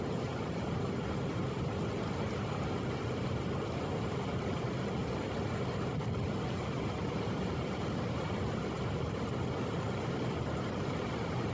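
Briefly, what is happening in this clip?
Water pouring over a dam spillway and rushing through rapids: a loud, steady rushing noise that holds even throughout.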